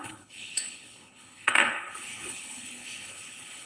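A glass bowl knocking against a stainless steel mixing bowl as mashed potato is tipped in: a small click just under a second in, then a louder clink with a faint high ring about two seconds in.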